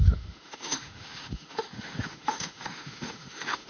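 Wet squelching of a hand kneading yogurt into a thick red chilli masala paste in a metal pot, in short irregular squishes and clicks, after a brief low rumble at the start.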